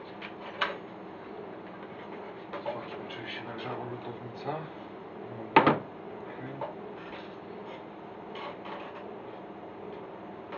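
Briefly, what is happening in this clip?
Light clicks and knocks of tools being handled on a workbench as a soldering iron is picked up from its station.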